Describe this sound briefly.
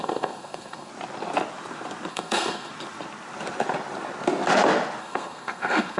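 A cardboard sleeve being slid off a clear plastic Kinder Surprise egg box, giving scraping and rubbing of card on plastic with sharp clicks and knocks.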